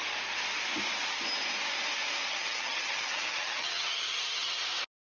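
Canister vacuum cleaner running steadily as its wand is pushed over the floor. Near the end the sound turns hissier, then cuts off suddenly.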